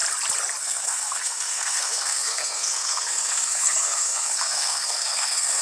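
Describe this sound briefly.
Waterfall water rushing and splashing steadily into a pool, an even rush of water without a break.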